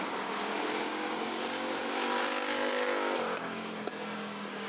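An engine accelerating, its pitch rising slowly and then dropping suddenly about three and a half seconds in, followed by two sharp clicks.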